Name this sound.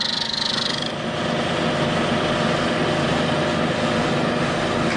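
milling machine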